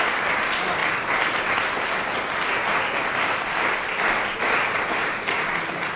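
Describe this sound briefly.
A moment of near silence.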